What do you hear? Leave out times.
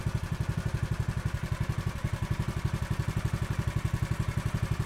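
Go-kart engine idling with a fast, even pulse.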